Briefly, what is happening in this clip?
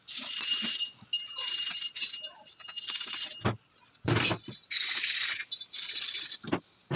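Handling and scrubbing of a steel pistol frame and its small parts: bouts of rubbing and scraping noise with sharp metal knocks and clinks as pieces are set down on a wooden table.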